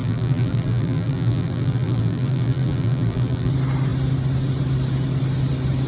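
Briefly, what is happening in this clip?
A steady low machine hum with fainter overtones above it, over a faint high hiss.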